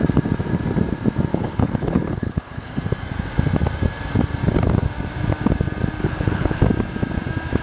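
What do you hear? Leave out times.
Wind buffeting the microphone on a moving electric motorcycle, over a steady faint whine from its Briggs & Stratton E-Tek electric motor drive running on 24 volts.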